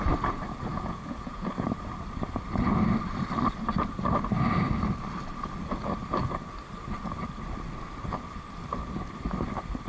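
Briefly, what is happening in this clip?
Steady rush of stream water pouring over a low weir.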